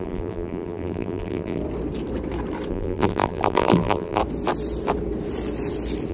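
A quick run of sharp knocks and clatters about three to four seconds in, over a steady low hum.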